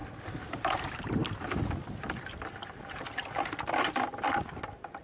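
Wet cast net shaken out over a bucket of water: irregular splashing and dripping as small bait fish drop into the bucket, with the loudest splashes about half a second in and again around three and a half seconds in.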